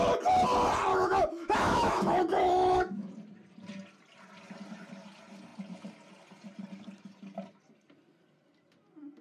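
Toilet flushing: a steady rush of water that starts about two and a half seconds in and cuts off about seven and a half seconds in.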